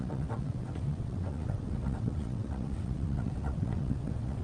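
Fine-tip pen scratching faintly across the page as it writes block capital letters, a quick run of short strokes.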